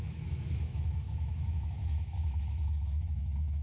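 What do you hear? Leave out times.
Deep, lumpy rumble of drag cars' engines idling in the staging lanes.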